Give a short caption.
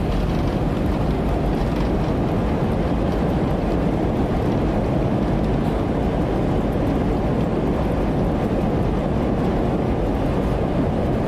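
Loud, steady rumble inside the cabin of an Airbus A320 rolling along the runway just after landing: engine and wheel noise as the jet slows down.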